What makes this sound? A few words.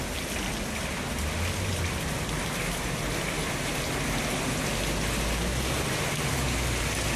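rain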